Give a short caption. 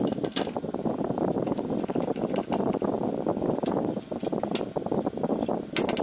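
Screwdriver working the small screws on an aluminium solar flood light housing, giving irregular light metal clicks and ticks over a steady background rush.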